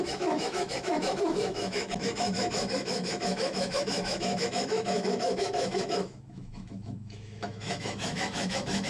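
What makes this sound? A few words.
file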